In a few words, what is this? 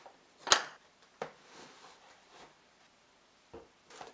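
kitchen handling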